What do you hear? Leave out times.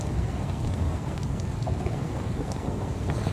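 Steady rain falling on shallow standing water and grass, an even hiss dotted with small drop ticks.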